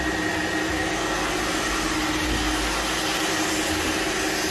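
Carpet-cleaning extractor's vacuum motor running steadily, with a louder hissing rush building near the end.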